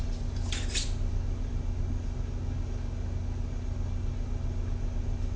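Two short scratches of a marker on a whiteboard about half a second in, over a steady low room hum.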